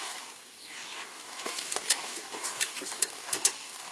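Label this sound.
water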